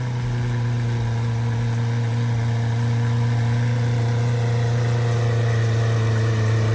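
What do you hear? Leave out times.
Lamborghini Aventador SV's V12 running through a bare titanium header exhaust with no mufflers.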